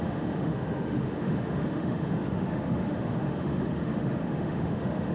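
Car driving at low speed, heard from inside the cabin: a steady low rumble of tyres and engine.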